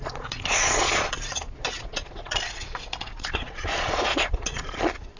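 Metal fork clinking and scraping against a small steel bowl, with loud close-up eating sounds in several bursts as food is pushed from the bowl into the mouth.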